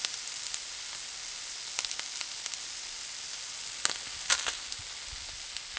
Sound effects > Objects / House appliances
Sizzling food 01
Cooking, Food, Household, Kitchen